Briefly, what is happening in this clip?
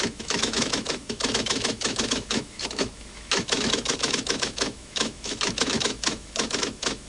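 Rapid typewriter typing.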